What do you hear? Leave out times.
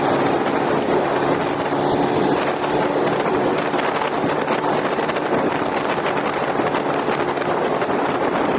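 Wind rushing over the microphone of a moving motor scooter, with the scooter's small engine running steadily underneath.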